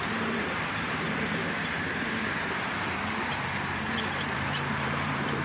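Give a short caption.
Domestic pigeons cooing over and over.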